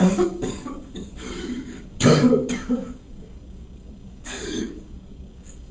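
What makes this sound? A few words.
man coughing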